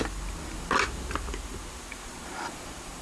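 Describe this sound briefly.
Handling knocks of a revolver against its clear acrylic display stand as it is turned and set down.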